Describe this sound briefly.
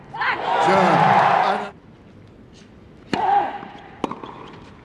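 Tennis rallies on a clay court: sharp racket strikes on the ball, with players' short voiced grunts on some shots. Bursts of crowd cheering and applause break in after points.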